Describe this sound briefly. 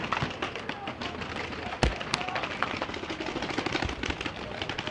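Paintball markers firing in rapid volleys of sharp pops, some close and some across the field.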